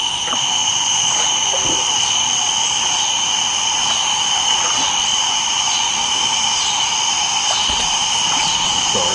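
Evening insect chorus in a swamp: a steady, unbroken shrill drone at several pitches, with a fainter chirp repeating about every two-thirds of a second. A brief low warbling sound comes in near the end.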